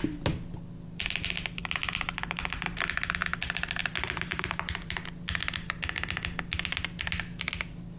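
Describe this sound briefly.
Typing on a Cykle7 keyboard with PC plate, full foam, PBT keycaps and filmed, lubed Akko V3 Cream Black Pro linear switches: fast runs of keystrokes in four long bursts with short pauses, thinning to scattered single key presses.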